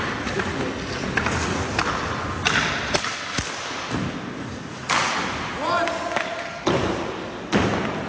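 Ice hockey shooting drill: sharp cracks of sticks on pucks and pucks hitting goalie pads and boards, four hits a second or two apart, over skate blades scraping the ice.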